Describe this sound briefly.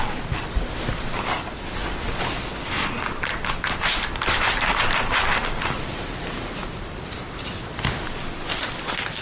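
Fluted round plastic cutter pressed into a sheet of raw pie dough, with dense crackly, scratchy ticks as it cuts. After a short pause there are more crinkling, crackling noises as the cut dough and the paper under it are handled.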